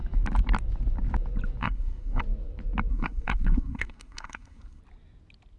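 Water sloshing and bubbling around an action camera held underwater: a muffled low rumble full of sharp bubble clicks and knocks. About three and a half seconds in it drops away to a faint quiet with a few small ticks.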